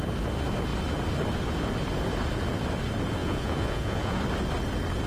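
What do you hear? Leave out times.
Steady cabin noise of a Cessna 172SP in flight: its Lycoming IO-360 four-cylinder engine and propeller running with airflow around the cabin.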